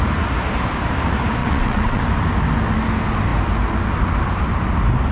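Steady outdoor town ambience: an even hiss over a low rumble, with no distinct events.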